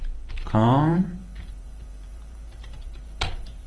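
Computer keyboard typing: a few scattered keystrokes, with one louder click about three and a half seconds in.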